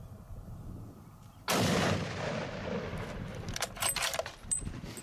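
A single loud hunting-rifle shot about one and a half seconds in, with a long rumbling tail of echo that slowly dies away. A few short sharp clicks follow about two seconds later.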